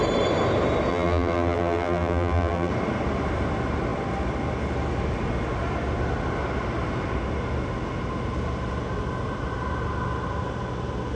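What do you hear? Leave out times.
Metro train running on another track out of sight.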